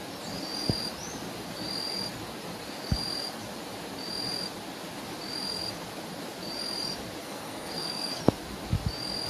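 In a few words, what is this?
animal call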